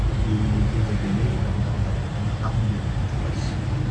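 Steady low rumble of room background noise, with faint voices murmuring over it.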